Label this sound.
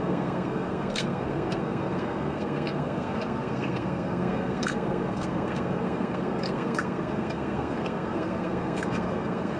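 chewing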